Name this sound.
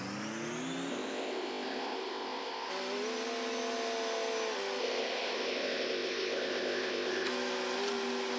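diesel engine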